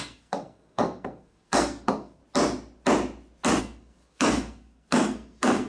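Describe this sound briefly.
Cordless impact driver driving a bolt into a plywood wheel.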